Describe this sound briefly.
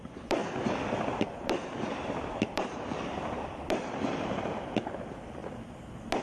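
Power Blast Jubilee 200-gram, 25-shot consumer firework cake firing shot after shot.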